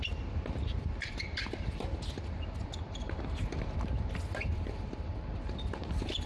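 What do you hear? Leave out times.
Tennis ball being struck and bouncing on an outdoor hard court.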